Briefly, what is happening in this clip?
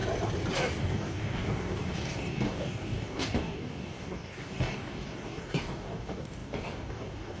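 British Rail Class 50 diesel locomotive 50042 pulling away at close range.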